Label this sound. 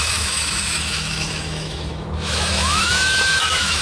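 power drill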